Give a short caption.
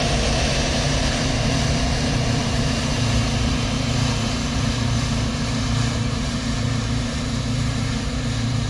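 John Deere 2254 combine harvester's diesel engine and threshing machinery running steadily while cutting wheat.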